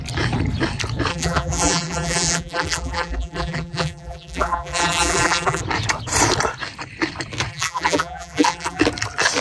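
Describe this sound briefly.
Close-up chewing of a mouthful of stir-fried cabbage, bamboo shoots and pork with rice, in short irregular wet bites.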